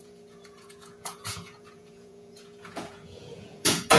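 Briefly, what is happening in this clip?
Scattered light clicks and knocks of off-camera kitchen handling.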